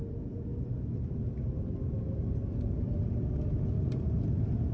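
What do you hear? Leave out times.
Airbus A330-900neo heard from inside the cabin on its takeoff run: the Rolls-Royce Trent 7000 engines at takeoff thrust over a deep rumble.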